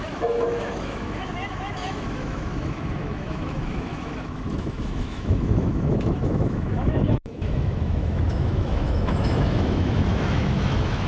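Steady engine noise with people talking over it. A short high beep sounds about half a second in. The noise grows louder from about five and a half seconds in and drops out for an instant near eight seconds.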